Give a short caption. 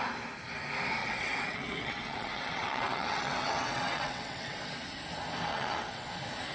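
Gas torch flame hissing steadily as it heats a rusted leaf-spring nut red-hot to free it, swelling louder a few times.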